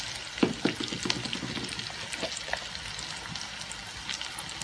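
Sukuti (dried meat), onion and tomato sizzling steadily in hot oil in a metal kadhai, with a steel ladle clacking and scraping against the pan several times in the first second and a half.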